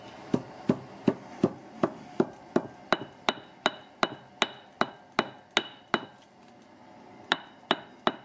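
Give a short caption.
Stone pestle pounding dry spice flakes in a granite mortar.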